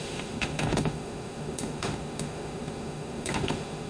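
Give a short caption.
Computer keyboard keys and mouse buttons clicking, a dozen or so irregular clicks in loose clusters, over a faint steady hum.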